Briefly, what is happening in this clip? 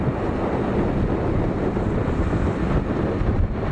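Steady wind rush on the microphone of a KTM Duke 250 motorcycle being ridden at road speed, with the bike's single-cylinder engine and tyre noise running underneath.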